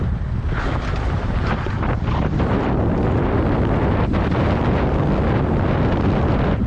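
Wind buffeting a helmet-mounted action camera's microphone as a mountain bike descends a dirt race trail at speed, mixed with the noise of the tyres running over loose dirt and stones. Loud and steady, with no clear pitch.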